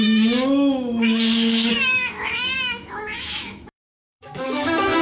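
A cat meowing in long, drawn-out calls that waver in pitch, then a few shorter meows, cutting off about four seconds in.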